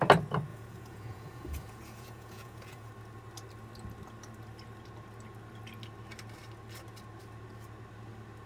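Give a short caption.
A glass seasoning bottle being handled and shaken over a pan: a sharp click.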